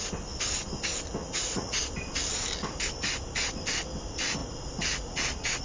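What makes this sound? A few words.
spray paint can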